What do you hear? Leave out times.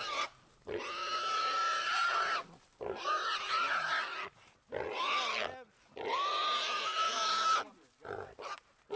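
A caught feral hog squealing loudly, about six long squeals one after another with short breaks between, as it is held down and its legs are strapped.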